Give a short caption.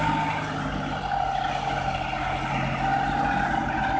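John Deere 5050D tractor's three-cylinder diesel engine running steadily under load as it drags a rear leveling blade through soil, with a high whine over the engine note that wavers slightly in pitch.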